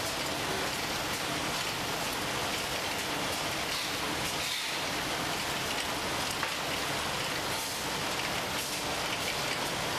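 Automatic facial tissue production line running: a steady, dense machine noise with fine, rapid clicking from the conveyors and mechanisms, unchanging throughout.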